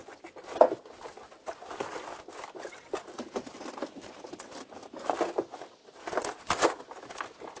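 Demolition debris being pulled loose and handled: scattered knocks, crunching and tearing of wood panelling and building material. There is a sharp knock about half a second in and a cluster of clattering knocks near the end.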